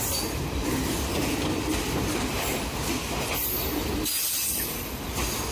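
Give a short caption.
Express passenger train carriages rolling past at low speed as the train pulls out of the station, with a steady rumble and wheels clicking over the rail joints.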